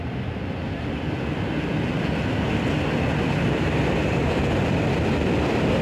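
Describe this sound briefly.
Freight train of open box wagons behind an electric locomotive rolling past, a steady rumble of steel wheels on the rails.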